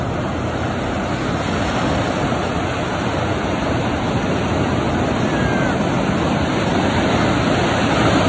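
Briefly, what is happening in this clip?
Ocean surf breaking and washing up a sandy beach.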